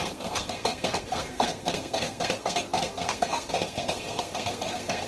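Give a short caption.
A metal ladle and spatula scraping and clanking against a wok of frying rice over a hiss of sizzling.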